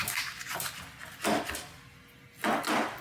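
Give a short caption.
Large kitchen knife cutting through a baked lasagna in a disposable aluminium foil pan.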